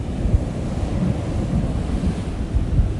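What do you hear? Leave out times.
Shorebreak waves breaking and washing up the sand, with wind buffeting the microphone in a heavy low rumble.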